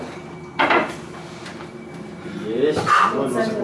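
A man's short vocal sounds: a sharp, breathy burst about half a second in, then a brief voiced sound with a rising-and-falling pitch, louder, around two and a half seconds in.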